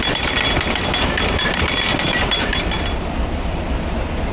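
Canal lock paddle gear being wound with a windlass: the metal pawl clicks rapidly over the ratchet with a ringing metallic tone, stopping about three seconds in. A steady low rumble runs underneath.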